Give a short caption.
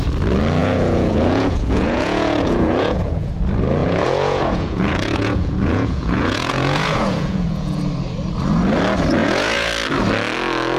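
Formula Offroad Unlimited-class buggy's engine revving hard, its pitch rising and falling again and again as the throttle is blipped and held on the steep dirt climbs and slides.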